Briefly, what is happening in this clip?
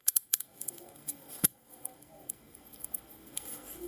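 Sharp metallic clicks and light scraping from a brass ABUS padlock being handled and fitted with lock-picking tools.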